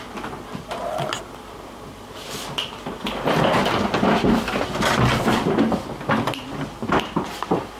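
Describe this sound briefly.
Scattered knocks, clicks and rustling in a small room, over a faint steady hum.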